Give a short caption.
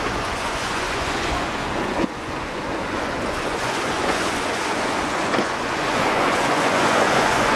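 Surf and wind on the microphone, with the steady drone of a center-console boat's engines as it runs through choppy inlet waves.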